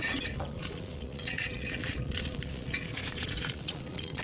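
Sharp metallic clicks and clinks of a handbrake cable's end being pushed into its steel bracket and clipped in place, the loudest right at the start and again about one and a half seconds in.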